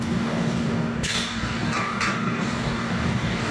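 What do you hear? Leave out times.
Automatic wire mesh welding and bending machine running.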